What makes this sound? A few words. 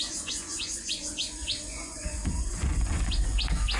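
bird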